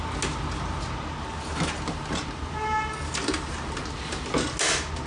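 Plastic cover of an HP LaserJet 1020 Plus laser printer being pressed onto the chassis: light handling knocks, then one sharp snap near the end as a locking tab clicks into place.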